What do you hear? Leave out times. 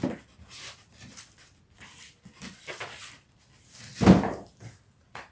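Cardboard boxes and plastic wrapping being handled and moved.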